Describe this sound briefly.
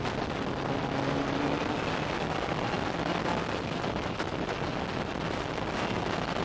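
Ginetta race car at racing speed, heard from its open cockpit: the engine running hard, largely buried under heavy wind rushing over the microphone.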